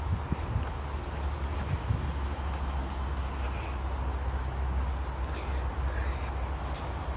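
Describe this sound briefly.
Insects trilling steadily in a high pitch, over a low rumble.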